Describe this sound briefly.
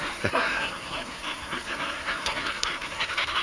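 Dogs panting close by in a quick, even rhythm.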